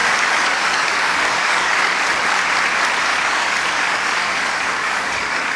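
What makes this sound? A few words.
applause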